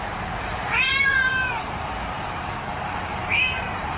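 Cat meows played through a phone's small speaker: one long meow about half a second in, then a short one near the end, over steady background noise.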